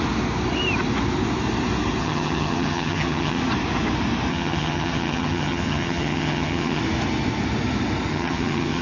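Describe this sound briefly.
Diesel engines of two JCB 3DX backhoe loaders running steadily under load while they dig soil with their backhoe arms, a constant drone.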